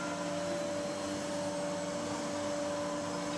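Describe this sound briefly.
CIMTECH CNC nesting router running with its spindle working a board: a steady high whine.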